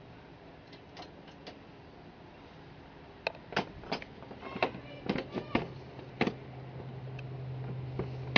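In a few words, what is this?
door latch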